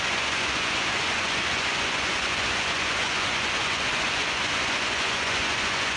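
Steady, even hiss with no separate razor strokes standing out.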